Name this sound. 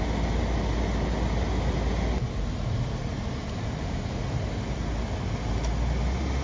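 car interior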